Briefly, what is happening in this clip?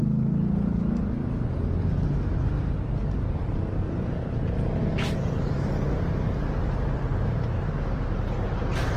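Street traffic.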